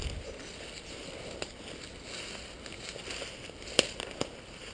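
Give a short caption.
Footsteps pushing through dense forest undergrowth: leaves and brush rustling.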